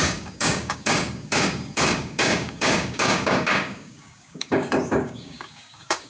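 Screwdriver working the screws of an electric planer's blade holder on a table: a quick, even run of sharp knocks, about two or three a second. Past the middle it thins to a few faint ticks and one last sharp click.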